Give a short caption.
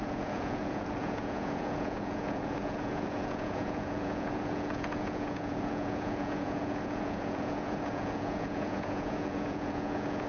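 Detroit Diesel 8V71 two-stroke V8 of a 1972 Flxible New Look transit bus running steadily while the bus drives along, heard from inside the bus. It makes a steady drone with road and body noise under it.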